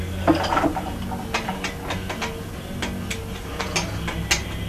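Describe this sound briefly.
Scattered light metallic clicks and ticks from a wrench working the rear axle nut loose on a BMX bike, coming at an irregular pace over a faint steady hum.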